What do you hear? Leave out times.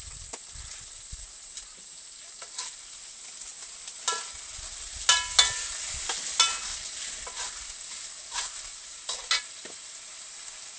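Metal spatula scraping and clinking against a wok while anchovy chilli sambal (sambal ikan bilis) sizzles in hot oil.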